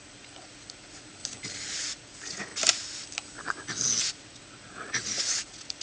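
Raccoon close to the trail camera as it hangs at the hummingbird feeder, making short breathy, hissy noises in four bursts a second or so apart.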